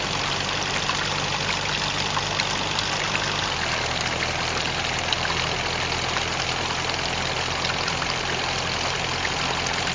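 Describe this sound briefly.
Small motor of a homemade model tractor humming steadily as it drives a homemade water pump, with the pump's outlet jet pouring and splashing into a muddy puddle.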